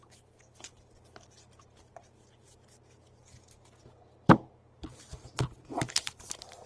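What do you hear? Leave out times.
Baseball cards and a torn foil pack wrapper being handled.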